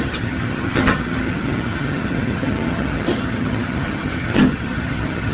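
Rotary premade-pouch packing machine running: a steady mechanical hum under a handful of sharp metallic clacks from its bag clamps and air cylinders as the clamp turntable indexes, the loudest about a second before the end.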